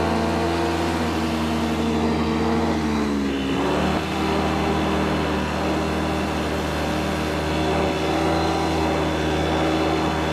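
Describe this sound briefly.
Snowmobile engine running steadily while riding.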